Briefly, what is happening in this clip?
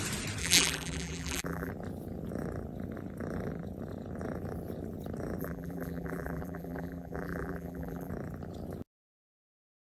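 Domestic cats.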